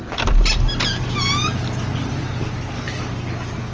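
A few clicks and a low thump, then a short high wavering squeak, over a steady low machine hum in the grow room.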